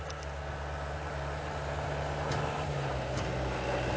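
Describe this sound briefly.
Caterpillar 236B skid steer loader's diesel engine running as it drives and pushes snow, growing louder as the machine comes close and passes.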